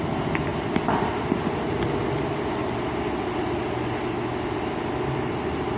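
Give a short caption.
Multi-head computerized embroidery machine running, its row of needle heads stitching on velvet with a steady, dense mechanical clatter.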